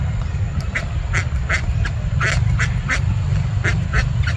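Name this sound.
animal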